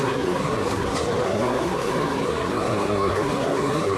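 Steady machine hum of office cooling fans, an even drone with a constant pitched tone that does not change.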